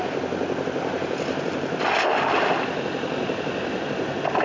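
A cast net splashing down onto pond water about two seconds in: one short, loud rushing splash. It is heard over a steady low rumble, with a few small knocks near the end.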